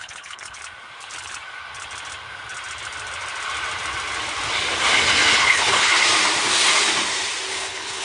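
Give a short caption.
Tobu 6050-series electric train running along the line, its wheels clicking rapidly over the rails.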